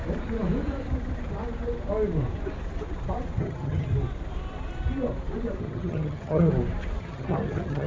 Deutz, Cologne, Germany - demonstration against right wing movement
some sounds from a demonstration against a recent weird right wing movement, which tried to gather in Cologne, unsuccessfully
(Sony PCM D50, OKM2)